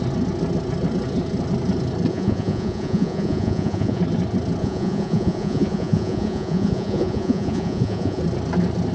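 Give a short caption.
Outboard motor of a Maxus 24 sailing yacht running steadily under way.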